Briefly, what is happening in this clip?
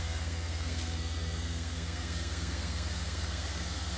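Western Star vacuum truck with a Weichai diesel running steadily, driving suction through the large hose held down in the dig hole.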